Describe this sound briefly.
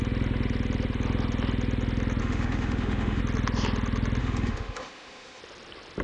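BMW R1200GS Adventure's flat-twin engine running steadily at low revs as the bike pulls over.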